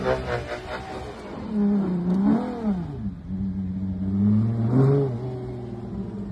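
Ferrari Purosangue's naturally aspirated V12 revving while the car drifts on snow: quick pulsing throttle at first, a rev up and back down about two seconds in, low steady running, then a short blip of throttle about four and a half seconds in.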